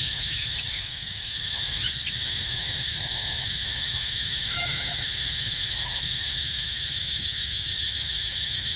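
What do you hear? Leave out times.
Steady, unbroken chorus of insects: a high-pitched drone in several layered bands, with a few faint short chirps on top.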